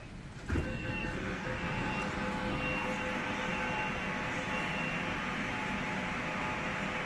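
Kolkata Metro train running between stations. There is a sudden thump about half a second in, then a loud, steady rumble with several steady whining tones from the train.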